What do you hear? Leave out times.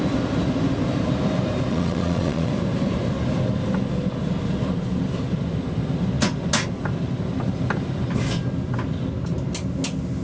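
ČD class 340 electric locomotive running at speed, heard from inside its cab: a steady low rumble and hum of the running gear and traction equipment. Sharp clicks from the wheels on the track come every now and then, some in quick clusters.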